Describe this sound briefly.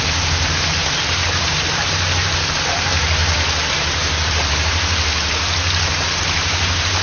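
Water falling over a small rocky cascade, a steady rushing splash, over a low, uneven rumble.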